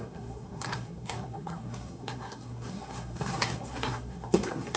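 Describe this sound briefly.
Keystone XL300 Super 8 movie camera being handled.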